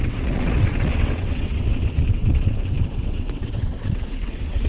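Wind buffeting the microphone of a camera on a moving bicycle: a loud, continuous low rumble with a steady hiss above it.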